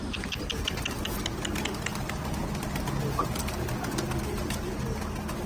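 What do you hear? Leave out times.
Domestic pigeons cooing on the loft.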